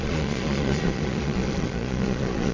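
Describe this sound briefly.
Freight train cars rolling past at close range: a steady, loud rumble and clatter of steel wheels on rail.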